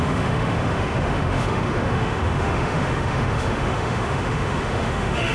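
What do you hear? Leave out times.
Steady jet roar of an Airbus A320neo's CFM LEAP-1A turbofans at approach power through the flare and touchdown, mixed with road traffic noise.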